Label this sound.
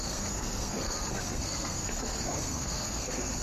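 insects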